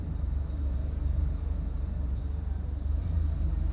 nervous driver (not able to shut down the motor)
the city, the country & me: april 19, 2011
Berlin, Germany, April 2011